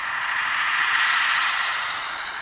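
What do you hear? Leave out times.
N-scale model train running past close by.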